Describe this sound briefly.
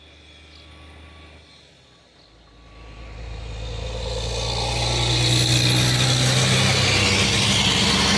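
Heavy tri-axle dump truck driving past on the road.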